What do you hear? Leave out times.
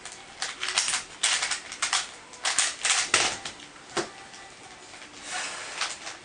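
A 3x3 Rubik's Cube being turned fast in a speedsolve: rapid plastic clicking of the layers snapping round, in quick bursts with short pauses.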